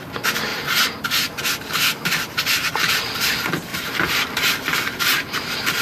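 Small spatula scraping and mashing shortening into sugar in a plastic bowl: faint, quick, repeated scraping strokes as the sugar and shortening are creamed together.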